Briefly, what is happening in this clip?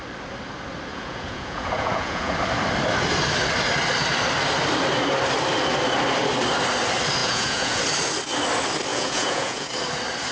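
JR East E231 series electric train passing at speed.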